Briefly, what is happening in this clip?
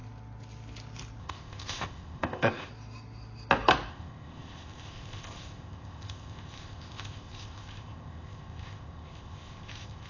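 Clear plastic cling wrap crinkling and rustling as hands wrap and press it around an air-dry clay tray.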